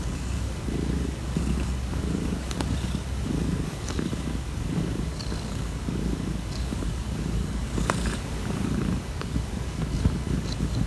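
Tabby cat purring faintly, the purr swelling and fading in repeated waves, with a few faint clicks.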